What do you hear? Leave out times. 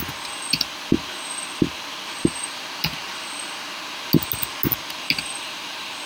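Computer keyboard keys being typed in irregular single strokes and short clusters, with pauses between them.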